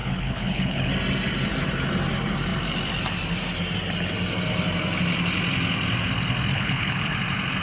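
Ford Powerstroke diesel V8 in a lifted Super Duty pickup running at low speed, a steady low rumble.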